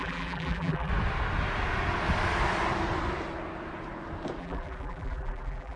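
A motor vehicle passing by outdoors, swelling to its loudest about two and a half seconds in and then fading.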